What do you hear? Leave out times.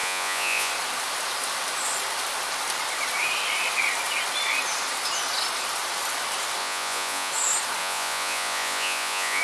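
Steady rain falling, an even hiss.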